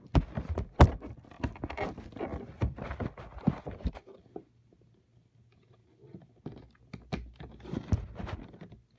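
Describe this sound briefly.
Hands struggling to open a cardboard-and-plastic doll box: irregular thunks, knocks and clicks of the packaging and the handheld phone being handled.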